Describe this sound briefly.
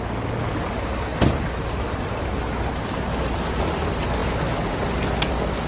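Boat engines running at idle speed.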